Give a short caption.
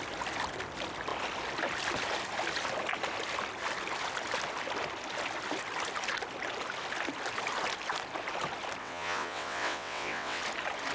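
Water splashing and lapping against a moving kayak's bow close to the microphone: a steady wash of water with many small, irregular splashes and drips.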